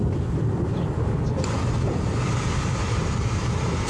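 Steady low rumble and hiss from a steam locomotive turning on a turntable. The hiss grows louder about one and a half seconds in and brightens again near the end.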